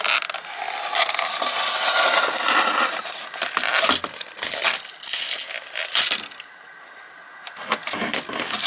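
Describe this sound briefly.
A metal hobby pick scraping and tape peeling off a foam RC airplane fuselage as it is handled, in irregular scrapes, clicks and rasps.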